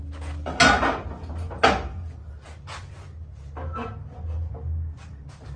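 Sheet-steel step notch cap knocking and scraping against the steel notch sides as it is fitted by hand: a handful of sharp metal knocks, the loudest about a second in, with rubbing in between.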